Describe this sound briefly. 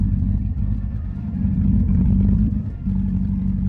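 Boat's LS-swapped 5.3-litre V8 (an iron-block Silverado truck engine) running steadily, its exhaust churning the water at the stern.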